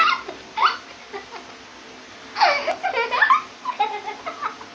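Girls laughing hard in several bursts, with quieter pauses between.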